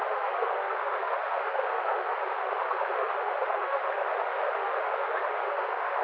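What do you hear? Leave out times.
Shallow woodland stream running over rocks, a steady unbroken rush of water.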